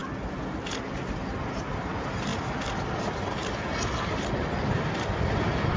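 Low rumble and hiss of a building demolition's collapse and dust cloud, played backwards so it slowly grows louder instead of dying away. Scattered faint clicks run through it.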